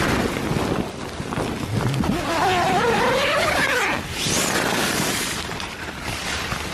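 Rustling and brushing of nylon tent fabric close to the microphone as the camera is handled inside the tent, with a wavering pitched sound rising midway and a louder rush of rustling about four and a half seconds in.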